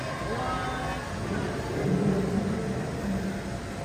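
A steady low rumble of background noise with indistinct voices through it.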